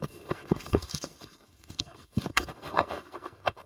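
Lottery tickets and a clipboard being handled: a run of irregular clicks, taps and knocks with some paper rustle, as the tickets are clipped back onto the clipboard.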